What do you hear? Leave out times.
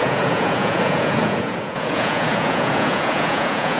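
Flash-flooded mountain river of muddy brown water rushing and churning over rocks and down a stepped weir.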